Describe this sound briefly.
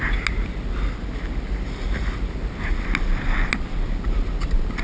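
Ice axe and climbing boots knocking and scraping on rock during a scramble, with a dozen or so sharp clicks scattered through it.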